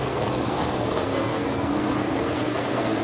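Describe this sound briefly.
A field of Crate Late Model dirt-track race cars, running GM 602 crate small-block V8 engines, racing at speed. Several engines rise and fall in pitch in overlapping waves, making a loud, unbroken din.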